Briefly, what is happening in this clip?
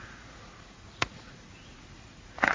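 Footsteps on snow and slush.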